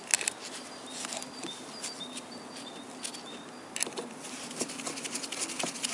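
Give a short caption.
Cross-head screwdriver driving a screw into the aluminium cover of a Toyota VVT-i oil pump.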